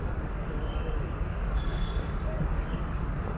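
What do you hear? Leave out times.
Open-air ambience: a steady low rumble of wind on the microphone.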